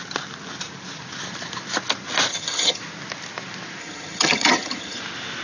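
Plastic trim and rubber of a Smart Fortwo 450 Cabrio's soft-top rear section being handled while it is unhooked: a few light clicks about two seconds in, then a short burst of loud clacks about four and a half seconds in.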